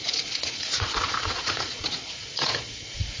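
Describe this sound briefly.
Scattered small clicks and rustles of tools and heatshrink tubing being handled on a workbench.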